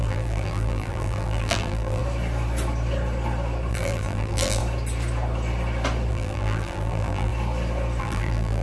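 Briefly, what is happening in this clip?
Cloth wiping a bathroom mirror, with scattered light clinks and taps at irregular moments, over a steady low hum.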